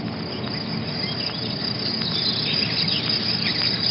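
Swamp ambience of insects chirping, fading in slowly, with a few short higher chirps in the middle.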